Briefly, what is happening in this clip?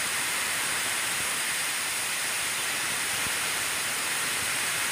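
Steady hiss with no other sound.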